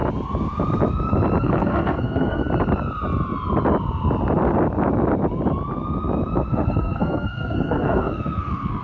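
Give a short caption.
Fire engine's engine running.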